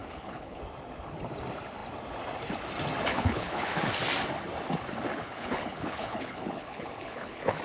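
African elephant splashing in a muddy waterhole: a steady sloshing swells into a loud splash about three and a half seconds in, then settles back to sloshing as the elephant lies down in the water.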